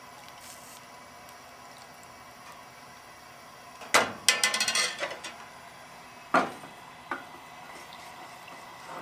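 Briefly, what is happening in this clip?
Cooking in a frying pan on a gas range: several sharp knocks and clatters of utensils against the pan.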